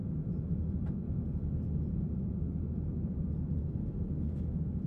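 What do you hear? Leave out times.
Steady cabin noise of an airliner on approach to land: engine and airflow rumble heard from inside the cabin.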